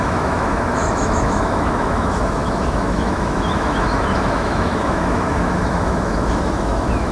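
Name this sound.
ambience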